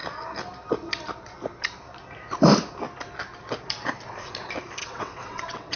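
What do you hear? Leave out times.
Close-miked chewing and biting of food, with many short crunchy clicks and smacks.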